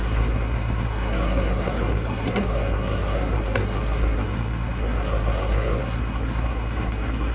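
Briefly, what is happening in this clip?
Case 1845C skid steer's diesel engine running.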